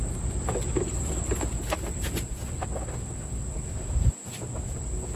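Dry Miscanthus grass leaves rustling and snapping in scattered short crackles as the stalks are stripped by gloved hands, over a steady high insect trill. A low rumble stops abruptly about four seconds in.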